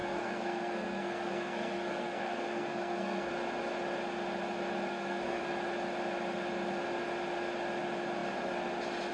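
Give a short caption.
TimberKing 1220 band sawmill running steadily: a constant machine hum with unchanging tones.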